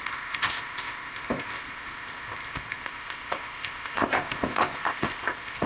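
Scattered light clicks and knocks as the handheld camcorder is moved off, thickest and loudest about three and a half to five and a half seconds in, over a faint steady high whine.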